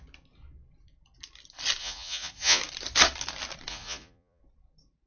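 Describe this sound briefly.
Foil wrapper of a Topps Chrome trading-card pack being torn open and crinkled.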